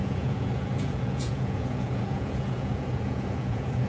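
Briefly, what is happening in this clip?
A steady low hum, with a few faint light clicks.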